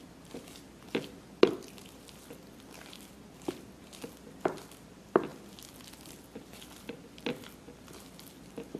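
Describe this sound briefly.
Wooden spoon stirring and folding mashed potatoes in a glass bowl.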